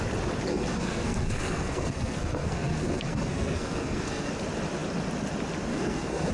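Fast river water running through rapids: a steady rushing wash, with wind buffeting the microphone.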